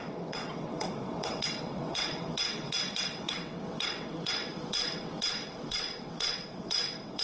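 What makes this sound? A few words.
hammer on anvil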